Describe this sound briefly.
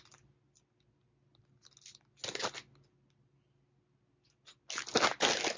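Plastic packaging bags crinkling as they are handled and opened, in several short bursts.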